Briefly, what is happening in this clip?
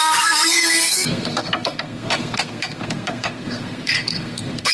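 Pneumatic cut-off wheel whining as it cuts through car-body sheet metal.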